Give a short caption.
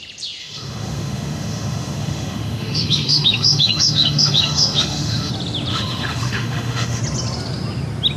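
Several birds singing and calling in short, rapid, repeated phrases.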